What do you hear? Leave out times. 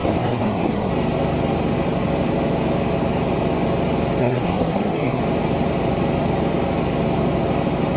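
Sawmill engine running steadily.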